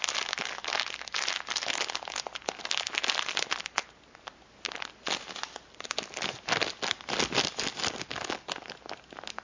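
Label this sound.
plastic bag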